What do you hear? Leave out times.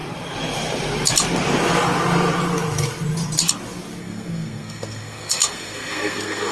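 Small scissors snipping open a plastic courier pouch.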